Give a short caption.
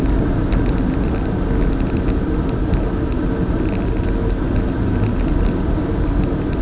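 Steady road noise from a vehicle-mounted camera moving along an asphalt road: tyre rumble and wind, with a faint droning hum that wavers in pitch. A couple of brief knocks stand out.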